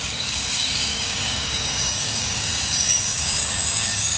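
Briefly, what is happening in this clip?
Double-stack intermodal well cars rolling past over a steady rumble, their wheels squealing in thin, high, drawn-out tones that slide a little in pitch, the flange squeal of wheels taking a curve.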